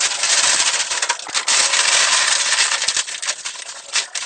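Plastic sheeting and a sack crinkling and rustling in quick irregular crackles as bedding is spread on the floor of a wooden cage.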